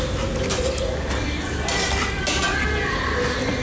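A mug pressed and worked into grilled tomatoes in a bowl, mashing them by hand for chirmol, with a couple of light knocks, one about two and a half seconds in and one near the end, over faint background voices.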